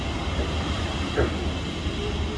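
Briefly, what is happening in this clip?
Distant Arrow Dynamics steel roller coaster train rumbling along its track.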